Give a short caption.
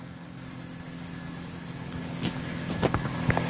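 Two motor vehicles passing close by, one after the other.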